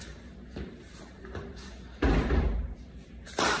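A heavy thud on a wooden floor about two seconds in as a person drops into push-up position, then a sharp smack near the end from the first clap push-up, the hands clapping and landing on the floor.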